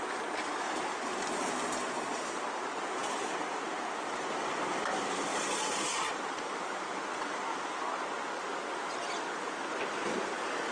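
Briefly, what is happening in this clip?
Creek water rushing and splashing around a Land Rover Discovery 2 as it crawls through a rocky creek crossing, with its V8 engine running under the water noise.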